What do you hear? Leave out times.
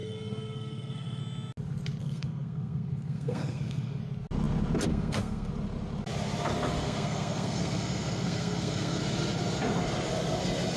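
Hydraulic pump of a roll-off dumpster trailer running as the bed tilts up to drop a 20-yard steel dumpster, over a truck engine idling.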